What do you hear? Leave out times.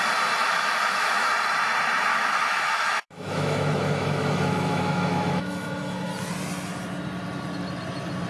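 Heavy diesel farm machinery running steadily.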